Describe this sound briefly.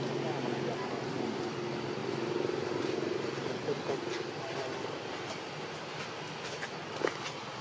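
Steady outdoor background noise with indistinct voices.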